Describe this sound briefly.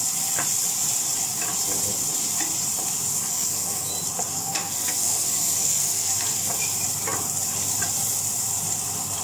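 Food stir-frying in a hot pan.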